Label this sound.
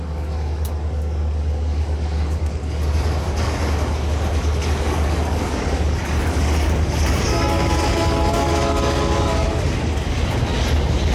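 freight train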